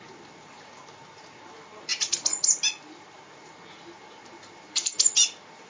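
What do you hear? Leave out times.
Fledgling blue tit calling in about seven bouts of rapid, high-pitched notes.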